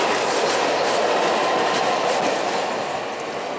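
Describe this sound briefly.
SEPTA Silverliner V electric multiple-unit train pulling out and passing close by. Its motors whine, rising slowly in pitch as it gathers speed.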